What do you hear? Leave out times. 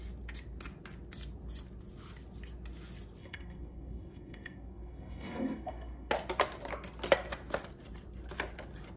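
Emptying a cordless stick vacuum's clear plastic dust bin into a bag-lined trash can.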